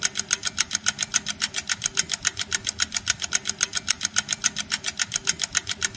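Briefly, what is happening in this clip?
Pocket watch ticking steadily.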